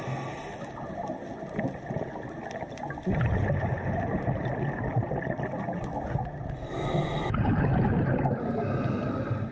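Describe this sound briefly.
Scuba diver breathing through a regulator underwater: short hissing inhales alternate with longer low, bubbling exhales, a few slow breaths in all.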